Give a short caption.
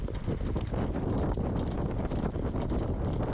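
A harness horse's hoofbeats in a fast, steady rhythm on a dirt track, heard from the cart behind it, over a steady rush of wind on the microphone.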